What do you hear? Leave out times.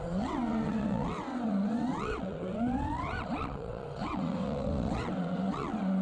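Armattan Rooster FPV quadcopter's brushless motors and propellers whining.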